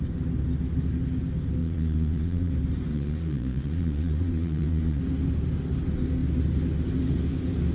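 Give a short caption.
John Deere self-propelled forage harvester chopping maize under full load: a steady, heavy drone of the big engine and machinery with a low rumble.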